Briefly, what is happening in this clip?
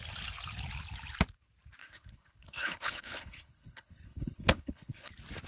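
Meat cleaver chopping raw chicken on a wooden board.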